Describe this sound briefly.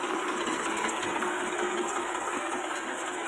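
Massey Ferguson 1035 DI tractor's three-cylinder diesel engine idling steadily, with a fast even diesel rattle.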